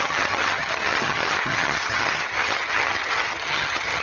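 Spectators applauding steadily as a wrestling bout ends.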